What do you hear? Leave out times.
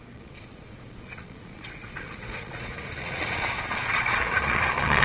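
Large adventure motorcycle's engine approaching and growing steadily louder.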